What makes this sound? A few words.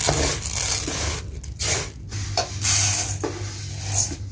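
rice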